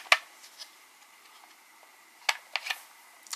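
Small plastic clicks and taps as the battery cap on the grip of a FrSky X-Lite radio transmitter is popped off and the 18500 lithium cell is taken out. A quick run of clicks comes near the start, then a few more about two and a half seconds in and one near the end.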